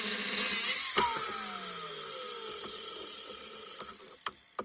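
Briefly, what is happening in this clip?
Angle grinder with a cutting disc starting up and cutting through brass welding-torch necks, in three runs; after each of the first two the motor winds down with a falling pitch. A few light clicks of handling come before the first start.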